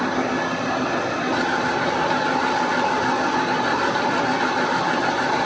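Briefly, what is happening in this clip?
Manual metal lathe running steadily, its three-phase motor and headstock gearing driven from a single-phase VFD, while a carbide tool turns an aluminium bar. It gives a steady running noise with a few faint steady tones and does not change.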